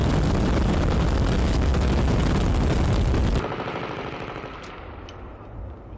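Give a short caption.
MH-47G Chinook tandem-rotor helicopter hovering close by: a loud, steady rush of rotors and rotor wash with a fast chop.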